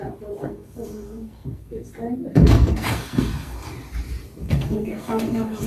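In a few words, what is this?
game piece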